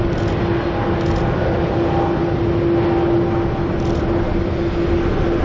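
Boeing 777-200's twin Pratt & Whitney PW4000-series turbofans at takeoff thrust as the airliner rotates and lifts off, a steady heavy roar with a droning tone held through it.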